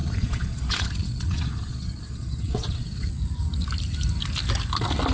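Small drips, splashes and squelches of water and mud in a shallow muddy puddle, a few separate ones with the loudest about half a second in, over a faint low rumble.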